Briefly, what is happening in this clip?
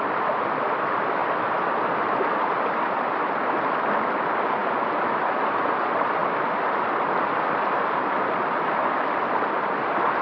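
Fast-flowing river rushing over shallow rapids, a steady, unbroken sound of churning water.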